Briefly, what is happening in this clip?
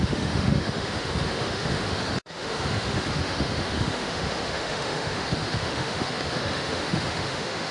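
Steady rush of water.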